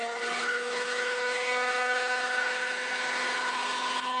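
Jet JJP-8BT jointer/planer's 13-amp motor and 9,000 rpm cutterhead running unloaded between passes with a steady whine. It settles to full speed just after the start, and its pitch begins to drop at the very end as the next board meets the knives.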